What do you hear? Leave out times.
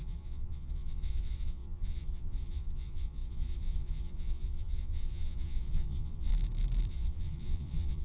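Car driving steadily, heard from inside the cabin: a continuous low rumble of engine and road noise.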